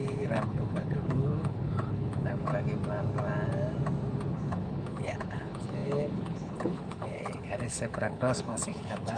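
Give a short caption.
Steady low engine and road hum inside an automatic car's cabin while it drives along a town street, with faint voices at times.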